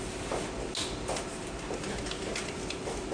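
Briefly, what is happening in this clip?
Dry-erase marker writing on a whiteboard: faint scattered ticks and short strokes.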